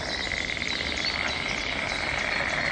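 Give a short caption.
Dense chorus of calling animals.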